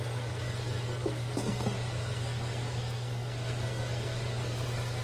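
Fish-head braise simmering in a wok under a steady low hum, with a few light clinks about a second in as a glass lid is set on the wok.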